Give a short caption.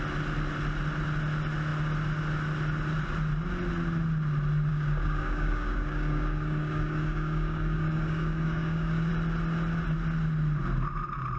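In-car sound of a Spec Racer Ford's four-cylinder engine running hard on track.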